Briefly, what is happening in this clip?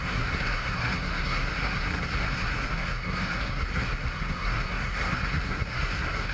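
Steady rush of wind on the microphone at road speed, with a cruiser motorcycle's engine running at a steady drone underneath.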